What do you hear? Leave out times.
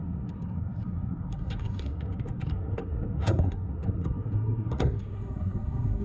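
Camaro SS V8 idling with a steady low hum.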